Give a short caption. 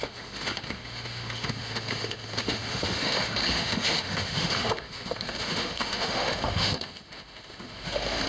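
Jeep Wrangler YJ crawling slowly over loose rocks. The engine runs low under a steady crunch of gravel, with sharp cracks and clicks of stones shifting and snapping under the tyres. It grows louder as the Jeep nears.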